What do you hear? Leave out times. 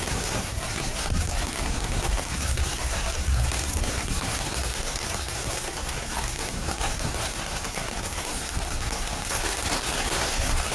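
Heavy rain falling steadily through a thunderstorm.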